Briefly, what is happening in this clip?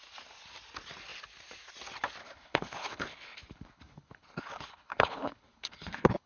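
Handling noise of a cardboard box and paper: irregular rustling and scraping with a few sharp knocks and clicks, broken by short pauses.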